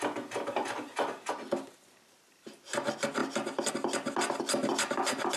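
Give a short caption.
A hand tool scraping and rubbing across an oak tabletop in several bursts of quick strokes, with short pauses between them.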